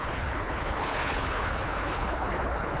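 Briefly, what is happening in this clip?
Steady road and traffic noise from a car driving through city streets: a constant low tyre and engine rumble.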